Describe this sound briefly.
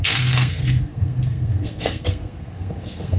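Kittens' small paws pattering and scuffing on a hard floor and a cardboard scratcher: soft, scattered taps.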